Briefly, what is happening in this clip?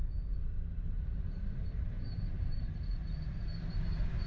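Road noise inside a van's cabin as it drives slowly over a rough, wet gravel road.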